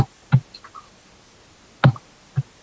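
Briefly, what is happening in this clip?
Light, irregular clicks and taps, spaced unevenly.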